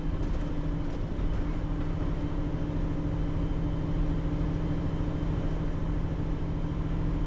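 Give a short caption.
Tanker truck's diesel engine and road noise heard inside the cab, a steady drone while driving.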